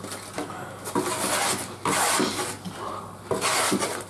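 Eating sounds: metal forks scraping and scooping food in foam takeaway trays, with chewing, in a few short bursts.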